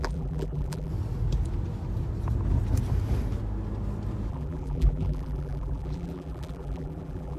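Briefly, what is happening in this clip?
Car interior road noise while driving: a steady low rumble of tyres and engine heard from inside the cabin, with a few faint clicks and rattles.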